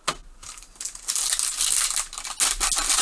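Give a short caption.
Foil wrapper of a trading-card pack crinkling and tearing as it is ripped open by hand.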